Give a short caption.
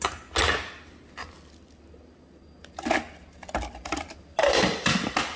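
Chef's knife chopping onion and green bell pepper on a bamboo cutting board, in irregular strikes.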